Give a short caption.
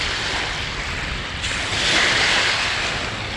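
Lake Michigan waves washing onto a sandy beach.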